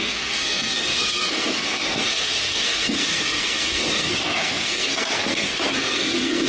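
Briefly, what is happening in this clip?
Battery-powered TrackMaster toy trains running on plastic track: a steady whirring hiss of their small motors, with scattered clicks and knocks from wheels and track.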